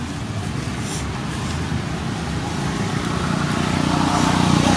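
A motor vehicle's engine running with a low rumble, growing steadily louder over the last two seconds.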